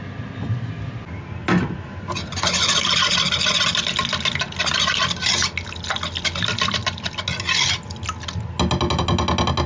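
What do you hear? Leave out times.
Wire whisk beating a liquid egg, milk and oil mixture in a mixing bowl: rapid clicking and sloshing strokes.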